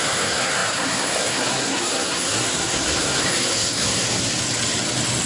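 Märklin H0 model trains running on the layout: a steady hum from the locomotive motors with the rumble of wheels rolling over the track.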